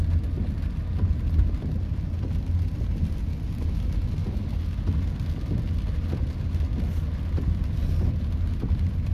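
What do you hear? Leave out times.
Rain and road noise heard from inside a moving car: a steady low rumble of tyres and engine under a fainter hiss of rain on the roof and windscreen.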